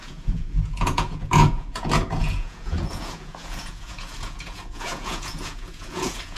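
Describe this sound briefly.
Cordless drill/driver running in short bursts as it backs out the screws of a wall receptacle, mixed with clicks and clatter of handling.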